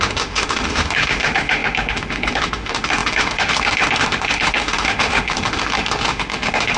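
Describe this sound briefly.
Pet rats gnawing and crunching dry, uncooked bow-tie (farfalle) pasta.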